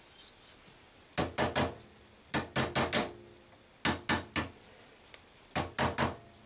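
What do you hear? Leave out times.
A hammer tapping a dust cap down onto the pivot of a rear suspension arm.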